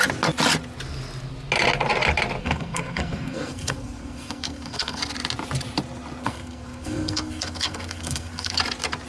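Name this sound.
spray paint can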